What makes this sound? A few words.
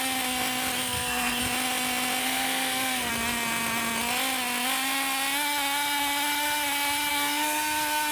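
RC nitro engine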